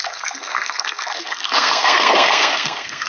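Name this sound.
fish splashing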